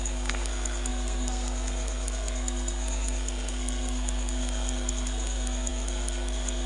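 Steady mains hum with a few faint steady tones above it and a faint, even ticking about five times a second.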